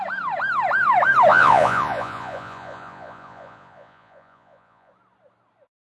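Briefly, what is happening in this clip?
Emergency vehicle siren going by.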